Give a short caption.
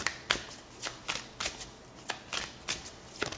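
A deck of tarot cards being shuffled by hand.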